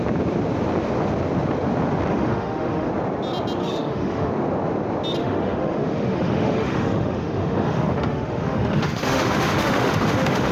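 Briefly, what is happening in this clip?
Wind rushing over the phone's microphone on a moving motorcycle, mixed with the steady running of the motorcycle's engine.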